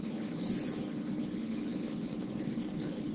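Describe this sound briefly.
Insects trilling steadily at two high pitches.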